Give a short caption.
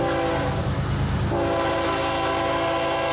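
Diesel freight locomotive's multi-note horn blowing in blasts as the train approaches.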